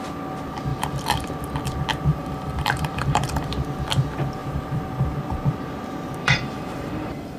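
A utensil tapping and scraping against a glass mixing bowl while gelatin is stirred into a thick, creamy batter: irregular light clicks, then one sharp knock near the end, over a faint steady hum.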